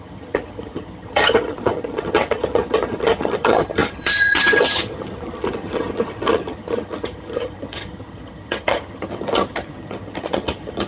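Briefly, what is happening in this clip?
Small metal clicks and clinks of a screwdriver and screws working on the metal chassis of an HP 5328A frequency counter during disassembly.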